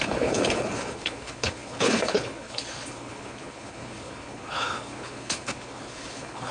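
Close-miked eating and handling sounds: a run of sharp clicks and knocks, loudest just after two seconds, then a few faint ticks and mouth sounds.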